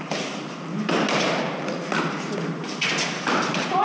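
An Eton Fives rally: several sharp knocks, about six in four seconds, as gloved hands strike the hard ball and it hits the concrete walls of the court, each knock briefly echoing off the walls.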